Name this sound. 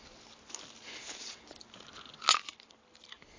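tomatillo bite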